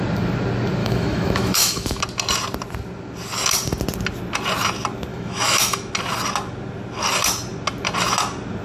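Rifle bolt being cycled over the magazine in a Magpul Hunter stock: a series of sharp metal clicks and slides, about one a second. There is no paper-shredding drag from the magazine riding the bottom of the bolt, because the magwell is shimmed down about 1 mm with crush washers.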